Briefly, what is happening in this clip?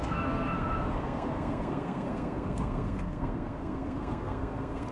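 Road traffic noise with wind rumbling on the microphone of a camera on a moving bike.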